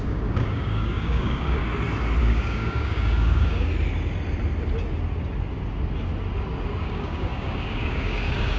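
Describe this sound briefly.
City road traffic with buses passing: heavy engines rumbling and tyres on the road, swelling and fading several times as vehicles go by.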